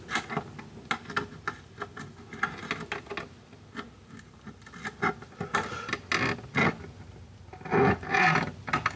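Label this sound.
metal probes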